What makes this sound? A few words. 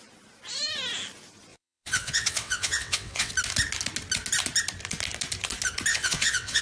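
cat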